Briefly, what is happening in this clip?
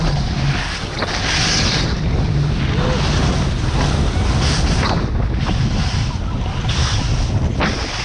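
Wind buffeting an action-camera microphone during a fast ski descent, a heavy low rumble, with the hiss of skis running through snow rising and falling over the turns.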